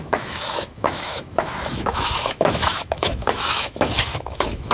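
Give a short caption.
A plastic smoothing tool being swept in quick, repeated strokes across Mylar-laminated vinyl wallcovering on a wall, each stroke a short rubbing scrape.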